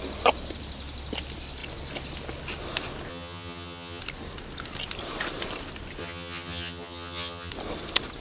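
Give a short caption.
Wood fire crackling and popping in a metal drum fire pit, with scattered sharp snaps.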